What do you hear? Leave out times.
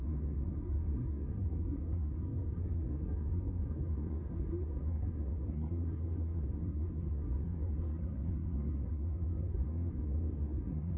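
Steady cabin noise of an Airbus A320 climbing after take-off, heard from a window seat over the wing: a deep, unbroken rumble of turbofan engines and airflow, with several steady tones from the engines running above it.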